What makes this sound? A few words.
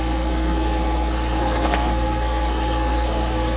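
electrical hum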